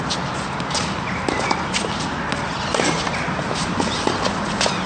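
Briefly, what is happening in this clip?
A tennis ball being hit with a racket and bouncing on a hard court, heard as sharp knocks several times over, with the player's footsteps between them.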